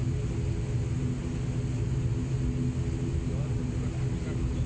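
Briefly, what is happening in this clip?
Turboprop engine and propeller heard from inside the airliner's cabin, running steadily at low power while the plane taxis after landing: a loud, even drone with a low hum and several steady tones.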